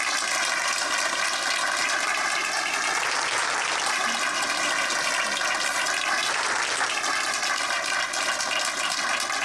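Audience giving sustained applause to welcome a guest of honor.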